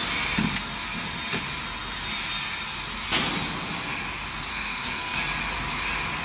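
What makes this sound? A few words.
peeling machine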